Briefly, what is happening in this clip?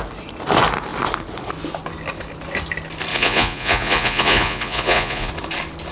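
Kitchen handling sounds: plastic packaging crinkling, with clicks and taps.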